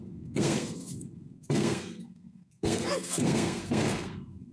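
A big drum struck in a slow, steady beat, six heavy booms about a second apart with a quicker pair in the middle, each ringing out before the next.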